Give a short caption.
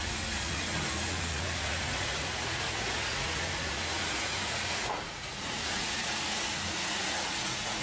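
Sawmill machinery running steadily, with motors and conveyors humming and a few sharp knocks of wood or metal.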